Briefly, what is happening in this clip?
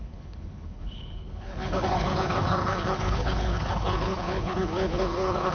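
A bee buzzing in flight, its hum wavering up and down in pitch.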